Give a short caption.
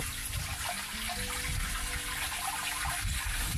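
A camper van's grey-water tank draining through its opened slide valve.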